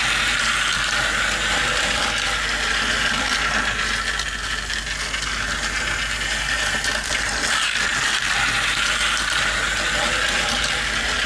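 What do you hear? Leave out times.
Motorized toy racing track running, its small plastic cars driven around the loop by a geared mechanism with a steady mechanical whirr.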